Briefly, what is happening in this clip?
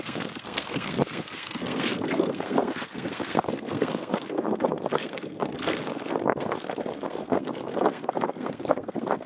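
Wind buffeting the microphone, with a plastic bag rustling and crinkling as hands press an oily chum ball out of it into a mesh chum bag.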